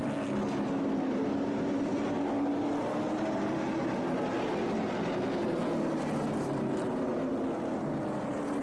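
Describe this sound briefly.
Engines of several pickup-bodied race trucks running hard on a short oval, their pitch rising and falling again and again as they accelerate and lift through the laps.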